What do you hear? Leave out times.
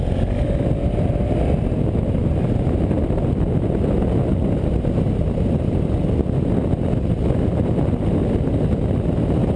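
Motorcycle on the move: a steady rush of wind on the microphone mixed with engine and road noise.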